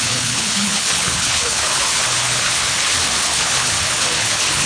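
Steady hiss of water falling from an artificial rockwork waterfall and splashing into the river channel, with low indistinct voices underneath.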